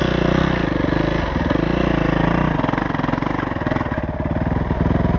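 Yamaha YZ450F's single-cylinder four-stroke dirt bike engine running at low revs, the note dipping about three seconds in and picking up again near the end.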